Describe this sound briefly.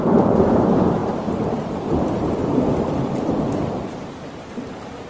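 Thunderstorm.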